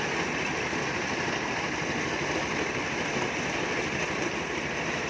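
Corn sheller machine running steadily while being fed whole cobs, giving a continuous, even rushing rattle with no pauses.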